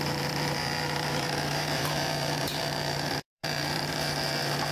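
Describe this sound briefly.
Metal disintegration machine burning out a broken tap: a loud, steady electrical hum, with water from the hollow electrode running over the cast-iron part.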